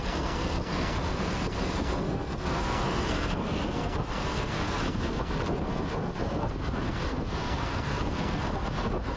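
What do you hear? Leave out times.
Motorbike riding in city traffic: steady engine and road noise with wind on the camera microphone.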